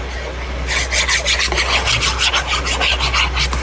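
Fine metal tip of a glue applicator bottle rubbing quickly back and forth over a glossy playing card as glue is spread across it, several short scratchy strokes a second, starting about a second in.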